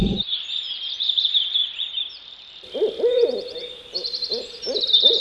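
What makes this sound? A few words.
owl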